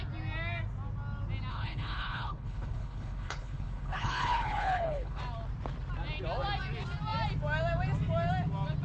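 Young female softball players shouting and chanting in high-pitched voices, with a single sharp crack about three and a half seconds in, over a steady low rumble.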